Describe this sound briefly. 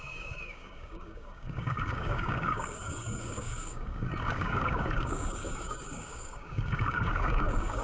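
A diver's breathing heard underwater: a short hiss of breath in.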